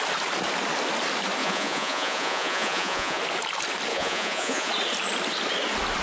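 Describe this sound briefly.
Shallow stream running over stones and riffles, a steady rushing of water.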